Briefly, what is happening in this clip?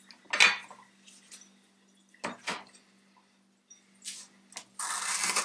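A cleaver chopping a lemongrass stalk on a wooden cutting board.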